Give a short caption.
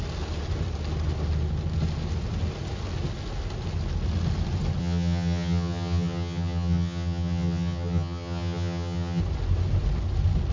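Heavy rain falling on a car's windshield and roof, heard from inside the cabin, over a steady low rumble from the moving car on the wet road.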